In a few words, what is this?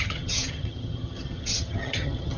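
spray paint can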